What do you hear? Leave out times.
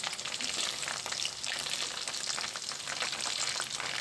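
Chicken wings frying in hot oil in a stainless steel pot: a steady crackling sizzle, with occasional sharper clicks of metal tongs against the pot as the wings are turned and lifted out.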